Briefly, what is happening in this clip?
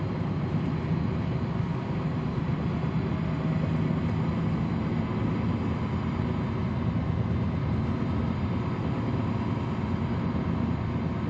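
Cummins ISL9 diesel engine of a NABI 40-foot transit bus running steadily, heard from the rear seats inside the bus, close to the rear-mounted engine.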